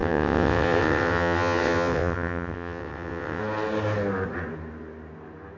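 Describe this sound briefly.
Formula 4 single-seater race cars' engines at high revs. The engine note climbs.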